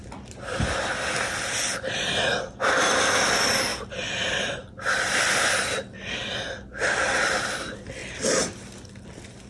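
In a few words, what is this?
blowing breath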